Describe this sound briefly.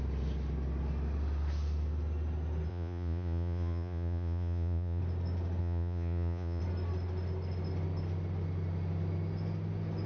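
Cabin sound of a 2007 Orion VII hybrid bus under way.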